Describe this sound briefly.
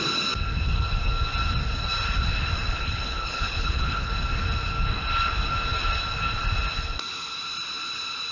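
B-2 Spirit's General Electric F118 turbofan engines running, a steady high whine made of several tones.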